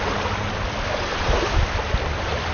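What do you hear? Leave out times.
Wind buffeting the microphone as a steady low rumble, with small waves lapping at the shoreline.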